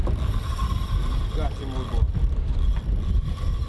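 Wind rumbling on the microphone aboard an offshore fishing boat, over a steady engine hum.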